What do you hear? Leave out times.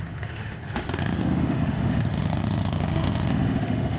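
Motorcycle engines running in town traffic, with road and wind noise on a helmet-mounted microphone.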